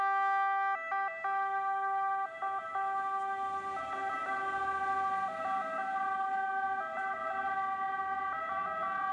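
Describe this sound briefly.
Two-tone siren of an Italian fire service MAN TGS 18.320 water tanker, sounding loudly and steadily as the truck drives past, its pitch switching back and forth between two notes in a regular hi-lo pattern.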